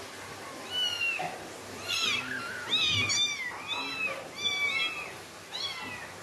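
Young kittens mewing: about a dozen short, high-pitched cries in quick succession, starting about half a second in, as they are picked up by hand.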